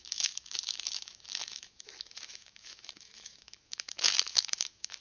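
Thin clear plastic sleeve around a makeup brush crinkling and rustling as it is handled, in quick irregular crackles, loudest about four seconds in.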